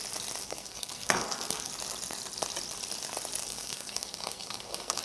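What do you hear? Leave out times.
Shrimp frying in olive oil in a pan, a steady sizzle. A few sharp clinks of a utensil against the pot and plate break through as boiled calamari rings are lifted out.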